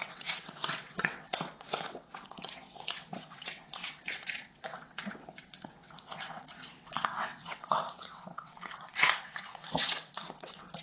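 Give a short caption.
Miniature pinscher biting and chewing pieces of raw apple: a close, irregular run of crunches and wet clicks.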